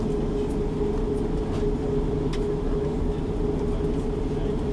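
Cabin noise inside an Airbus A340-600 as it taxis after landing: a steady low rumble with a constant mid-pitched hum over it, and one brief click about two and a half seconds in.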